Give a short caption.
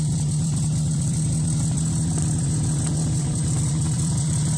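Vintage Scorpion Lil Whip snowmobile's small two-stroke engine idling steadily.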